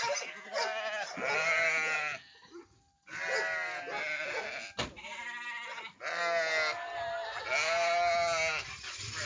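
Penned sheep and goats bleating, about six long quavering calls one after another, some overlapping. A sharp click about four and a half seconds in.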